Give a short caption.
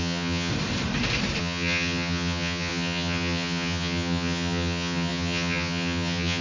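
Steady, even rushing hiss like running water.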